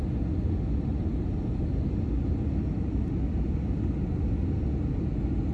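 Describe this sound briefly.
Steady low rumble of a jet airliner's engines and rushing air, heard from inside the passenger cabin.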